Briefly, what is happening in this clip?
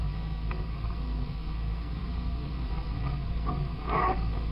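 Isuzu D-Max ute driving slowly over a rough dirt track, heard from inside the cab: a steady low engine and road drone with scattered small clicks and rattles.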